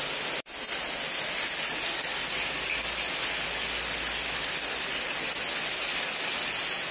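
Steady rain falling on a paved yard and into a swimming pool, an even hiss, with a momentary dropout in the audio about half a second in.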